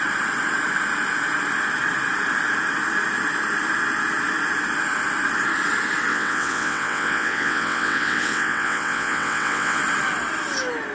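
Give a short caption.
Roedix R7 cordless air duster's electric fan motor running steadily as it blows air through its inflation tip into a valve: a steady rush of air with a thin motor whine.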